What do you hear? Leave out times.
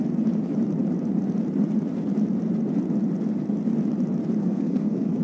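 Steady low rumble of a jet airliner's engines and rolling, heard from inside the passenger cabin as the plane moves along a wet runway.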